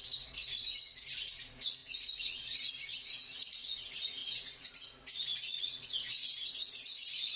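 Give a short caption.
Caged lovebirds chirping.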